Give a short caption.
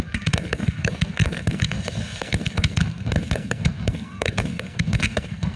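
Aerial fireworks shells bursting in a rapid volley of sharp reports. A few bangs come first.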